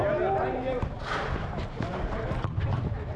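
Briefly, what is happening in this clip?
Indoor soccer on artificial turf: a soccer ball being kicked and players' footfalls make a few sharp thuds.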